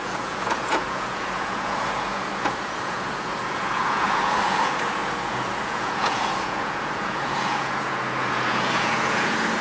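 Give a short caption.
Road noise inside a moving car's cabin.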